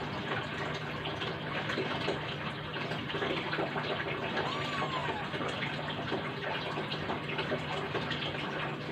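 Steady room noise: an even hiss over a constant low hum, with a faint, brief rising-and-falling call about four and a half seconds in.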